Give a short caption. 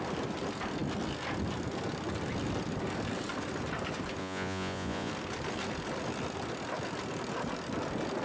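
A Beneteau Oceanis 45 sailing yacht's inboard diesel running steadily with a low hum while the boat is under way.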